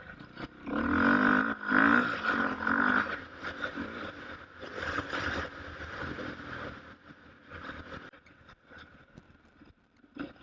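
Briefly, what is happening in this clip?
KTM off-road motorcycle engine revving up and down with the throttle in repeated surges.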